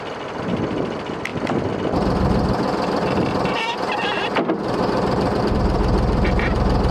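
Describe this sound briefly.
Volvo BM loader tractor's diesel engine running steadily.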